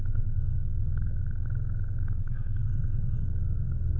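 Boat engine running with a steady, loud low drone, and a faint higher pulsing sound coming and going over it.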